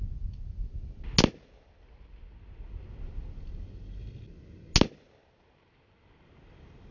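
Two rifle shots about three and a half seconds apart, from a Savage MSR 15 Recon AR-15 firing Federal .223 69-grain match ammunition, each a single sharp crack. A low rumble runs under the first shot and fades before the second.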